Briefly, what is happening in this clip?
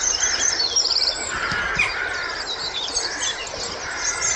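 Crows cawing repeatedly, with small birds chirping high above them, over steady background noise and a low rumble.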